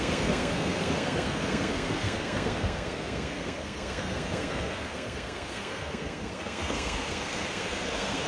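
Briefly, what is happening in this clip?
Sea swell washing over the rocks.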